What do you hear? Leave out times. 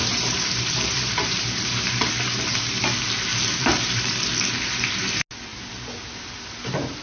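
Sliced onions sizzling in hot oil in a nonstick wok as they fry toward brown, stirred with a wooden spatula that scrapes and knocks against the pan now and then.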